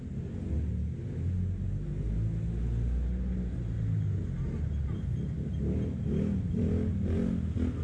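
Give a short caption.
Road traffic: vehicle engines, including a passing bus, running along the street as a steady low rumble.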